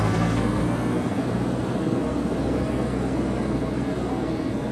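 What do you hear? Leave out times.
JCB backhoe loader's diesel engine running as the machine drives over a rough dirt road, its note rising and falling with the throttle.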